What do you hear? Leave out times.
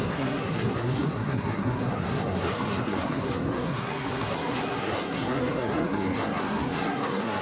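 CN double-stack intermodal train's container well cars rolling past, a loud, steady rumble and clatter of steel wheels on rail.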